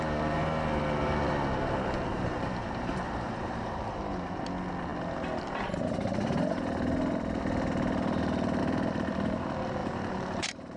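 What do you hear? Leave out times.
2005 Kawasaki KDX220R's two-stroke single-cylinder dirt-bike engine running under way on a trail ride, its revs rising and falling with throttle and gear changes.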